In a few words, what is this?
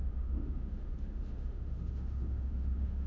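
ship engine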